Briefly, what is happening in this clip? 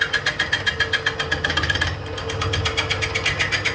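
1970s Coronet woodworking lathe running at its reduced belt speed with a steady motor hum.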